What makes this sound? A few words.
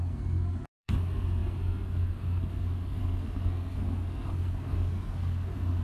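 boat engine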